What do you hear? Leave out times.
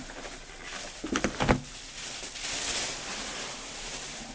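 Takeout food packaging being handled: plastic and paper rustling and crinkling almost continuously as the order is unpacked.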